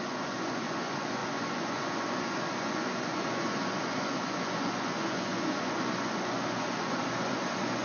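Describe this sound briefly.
Hydraulic press brake's pump running at idle: a steady hum and hiss with no bending stroke.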